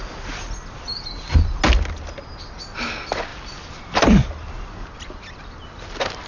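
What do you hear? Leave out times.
An axe splitting firewood.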